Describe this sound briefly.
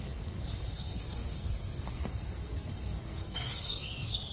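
Forest ambience of songbirds chirping and trilling, several at once, over a low steady rumble.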